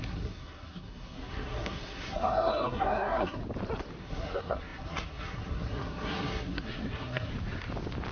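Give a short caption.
Rushing wind on the microphone of a skier descending fast through deep powder.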